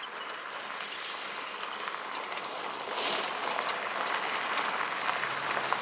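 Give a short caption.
An SUV driving up a gravel track and passing close.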